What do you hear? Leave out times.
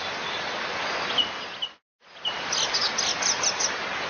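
Steady rush of a stream of running water, with birds calling over it.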